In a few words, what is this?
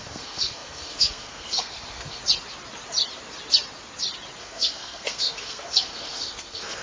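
bird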